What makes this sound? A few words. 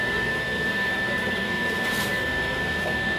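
MIG welder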